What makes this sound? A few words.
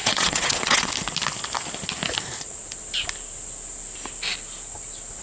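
box handling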